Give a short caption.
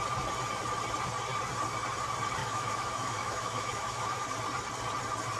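KitchenAid 7-quart stand mixer running steadily with its dicing attachment, cutting celery into small cubes.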